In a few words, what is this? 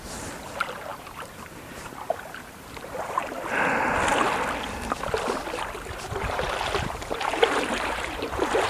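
wading water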